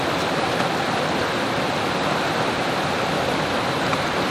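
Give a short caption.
Shallow mountain stream running over rocks and small cascades: a steady rush of water.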